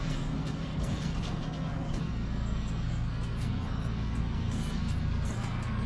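Off-road vehicle engine running steadily at low speed, with scattered sharp clicks.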